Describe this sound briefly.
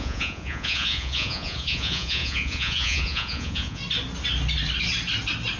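A flock of Java sparrows and other small aviary finches chirping and twittering continuously, a dense chatter of short high calls, over a low steady rumble.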